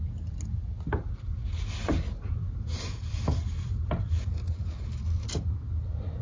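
Small steel chuck jaws and springs of a Stanley egg beater hand drill being handled and fitted into the chuck shell: a few light clicks and some rubbing, with one sharp metallic click about five and a half seconds in.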